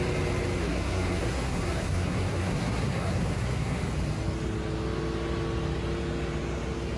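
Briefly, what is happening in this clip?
An off-road vehicle's engine running under load, with its pitch rising and falling gently as the machine is driven over rough ground.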